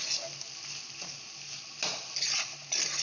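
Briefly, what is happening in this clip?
Metal spatula scraping and knocking against a nonstick frying pan while stir-frying egg noodles with vegetables, over a faint steady sizzle.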